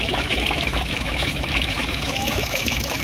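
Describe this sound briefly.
Water running steadily, a continuous flow with a splashing hiss.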